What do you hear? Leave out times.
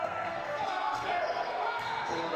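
A basketball bouncing on a hardwood gym floor during play, under a steady mix of players' and onlookers' voices echoing in the hall.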